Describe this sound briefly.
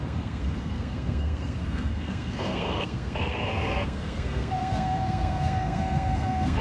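Double-stack intermodal freight train passing close by, its well cars rolling by in a continuous heavy rumble with wheels clacking over the rail.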